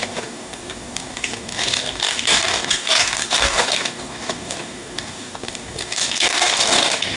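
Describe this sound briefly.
Foil trading-card pack wrappers being torn open and crinkled by hand.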